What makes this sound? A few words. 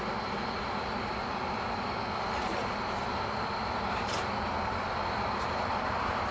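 forge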